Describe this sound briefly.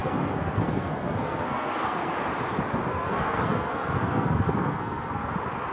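Boeing 777 freighter's GE90 jet engines running at low taxi thrust as the aircraft turns on the runway, a steady jet whine and rush, with wind buffeting the microphone in gusts.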